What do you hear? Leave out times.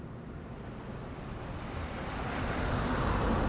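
A Nissan Navara NP300 driving up a gravel road and past.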